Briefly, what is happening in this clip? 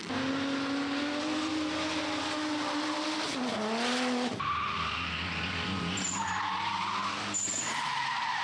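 Hyundai Genesis Coupe drift cars sliding sideways, engines revving hard and swinging up and down in pitch over the hiss and squeal of tyres spinning into smoke.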